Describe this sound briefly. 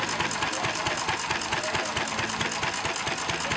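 Antique single-cylinder hit-and-miss stationary engine running, a quick regular beat of knocks.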